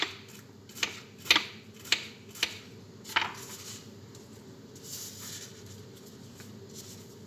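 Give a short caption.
Kitchen knife chopping vegetables.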